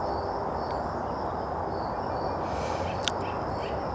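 Outdoor ambience: a steady background hiss with faint, repeating high chirps and one short sharper chirp about three seconds in. The background drops away abruptly near the end.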